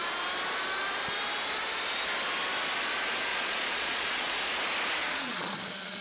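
Car's combustion engine held at high revs, its pitch creeping up as it accelerates, with a rushing noise over it. About a second before the end the revs drop off briefly, then climb sharply again.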